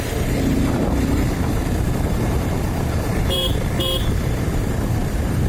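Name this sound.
motorcycle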